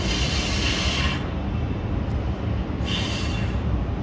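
Two short bursts of hiss, the first about a second and a half long and the second just under a second near the end, over a steady low hum of bench equipment.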